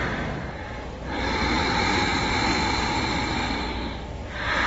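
Ujjayi breathing: slow, noisy breaths in and out through the nose with the back of the throat constricted. One breath fades out, a full breath fills the middle, and the next begins near the end.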